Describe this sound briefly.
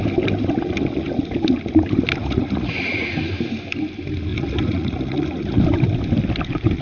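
Underwater rumbling and gurgling of a scuba diver's exhaled bubbles from the regulator, heard muffled through the camera's waterproof housing.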